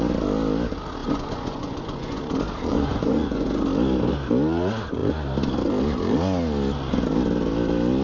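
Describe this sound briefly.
Enduro dirt bike engine being ridden off-road, its pitch rising and falling continuously as the throttle is worked.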